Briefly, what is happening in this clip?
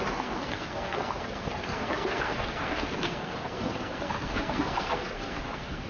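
A river running high, rushing and splashing, with a strong wind buffeting the microphone.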